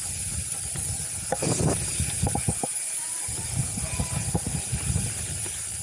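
Mountain bike rolling fast down a dirt singletrack: tyres on dirt with a steady hiss and low rumble, and a cluster of sharp rattles and knocks from the bike about one and a half to three seconds in, with a few more near the end.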